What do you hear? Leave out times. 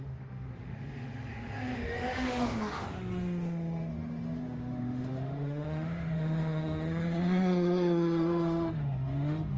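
Folkrace cars racing on a gravel track: several engines revving up and down through the gears, swelling loud as cars pass close several times and fading away between passes.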